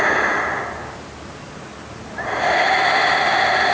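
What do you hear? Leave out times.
Slow, deep yogic breathing, heard close.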